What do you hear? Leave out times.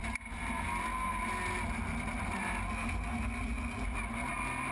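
Rally car engine heard from inside the cabin during a special stage, its pitch climbing and dropping again and again as it revs and shifts, over constant road noise.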